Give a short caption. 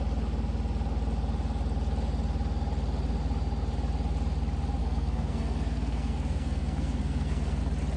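Ohlson 8:8 sailing yacht's engine running at a constant speed while the boat motors along, an even, unchanging drone.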